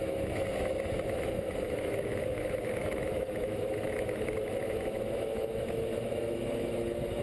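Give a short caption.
Two-stroke Lambretta GP scooter engine with a TS1 kit, running steadily at cruising speed in a road tunnel, with only small rises and falls in pitch.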